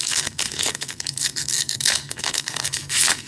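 Foil wrapper of a Panini Mosaic football-card pack being torn open and crinkled by hand: a quick, irregular string of crisp crackles and rips.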